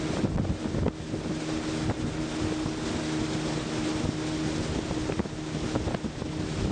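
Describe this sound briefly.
Motorboat engine running steadily at cruising speed, a constant drone, with wind rushing over the microphone and water noise from the moving hull.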